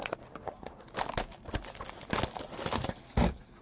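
Hands handling a small cardboard trading-card box: irregular taps, scrapes and crinkles, louder around the middle and again nearer the end.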